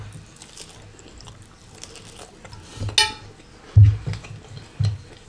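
Eating close to a microphone: faint chewing, and a metal fork clinking once against a plate about three seconds in, with a short ringing. Two low thumps follow near the end.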